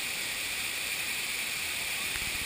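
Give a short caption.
Steady rush of a stream, with water lapping and gurgling right at a camera sitting at the water's surface.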